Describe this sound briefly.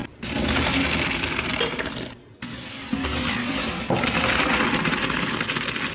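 Boiled pasta and its hot cooking water poured from a pot into a colander in a stainless steel sink: a splashing rush of water with small clatters, broken by two brief pauses.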